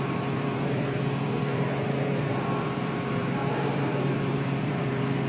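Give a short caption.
A steady low machine hum, like a ventilation fan or air handler, running evenly without change.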